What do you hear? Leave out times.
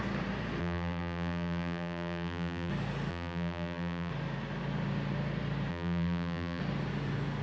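Diesel engine of a Hitachi Zaxis 170W wheeled excavator running steadily while the machine digs and swings its boom.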